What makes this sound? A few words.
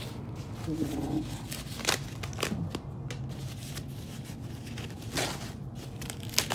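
plastic packaging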